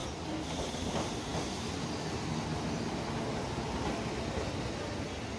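The Crystal Express, a KiHa 183-series diesel railcar set, pulling into the platform and passing close by at low speed. Its engines run steadily, and the wheels clack over the rail joints a few times about a second in.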